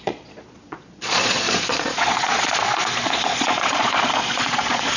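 A few soft clicks, then about a second in tap water starts running hard into a stainless steel bowl of ice cubes, a steady splashing hiss dotted with small clicks. This is the bowl filling with ice water for the noodles' last rinse.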